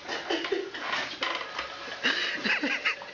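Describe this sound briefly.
People laughing in short bursts, one voice high and wavering, with scattered rustles and knocks.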